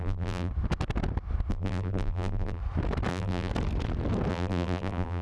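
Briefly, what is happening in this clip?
Wind buffeting the microphone of a camera at the window of a car driving at road speed, over the steady noise of the car and its tyres on the road. The buffeting comes in irregular gusts.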